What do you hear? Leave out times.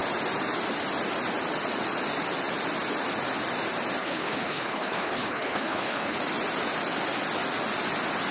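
Wairere Falls, a waterfall tumbling over boulders in two streams, with a steady, unchanging roar of rushing water, more hiss than low rumble.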